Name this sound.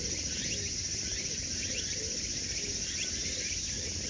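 cat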